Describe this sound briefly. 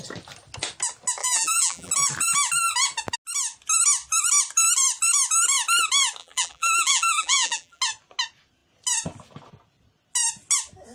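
A dog's squeaky toy squeaking again and again as small dogs chew and shake it.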